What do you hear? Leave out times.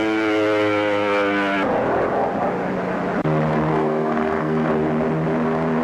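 P-47 Thunderbolt's radial engine droning in flight, its note sinking slightly.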